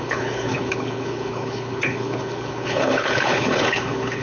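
Steady low electrical hum in a kitchen with a few light ticks, and about three seconds in, roughly a second of rustling and light clatter from things being handled.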